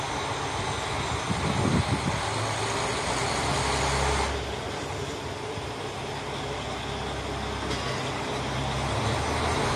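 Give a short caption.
KiHa 40 diesel railcar pulling away from the platform.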